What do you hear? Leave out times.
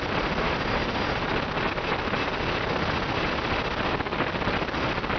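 Loud, steady, harsh noise from a RunCam 2 action camera's own audio on a flying RC model, with a thin high whine on top; the motors and propellers cannot be picked out under it. The uploader calls it a horrible sound and suspects a camera hardware or firmware fault.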